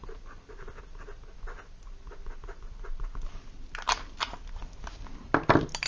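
Steel mini fude nib of a Wing Sung 601 fountain pen scratching across paper in quick short strokes, followed by a few louder clicks and knocks as the pen is handled.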